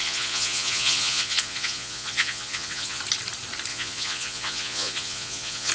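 Cornflour-battered bread rolls deep-frying in hot oil over a high flame: a dense crackling sizzle with frequent sharp pops, a little louder in the first couple of seconds.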